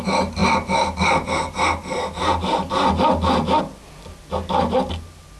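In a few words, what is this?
hand saw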